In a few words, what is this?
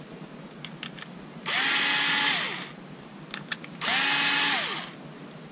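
cordless drill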